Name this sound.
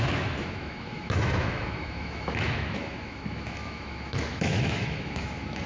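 volleyball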